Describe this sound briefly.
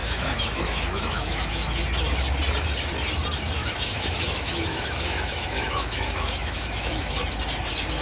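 Nesting colony of egrets and other herons: a steady din of many birds calling over one another.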